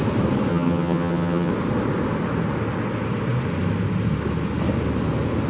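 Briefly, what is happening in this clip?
Surf breaking and wind buffeting the microphone, with the twin outboard motors of a ski boat running under throttle as it powers out through the waves; one motor is, by the onlooker's ear, not sounding nice.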